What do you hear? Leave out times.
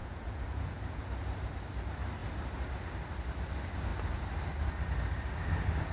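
Crickets chirping steadily in a high, even trill with a regular pulsing note.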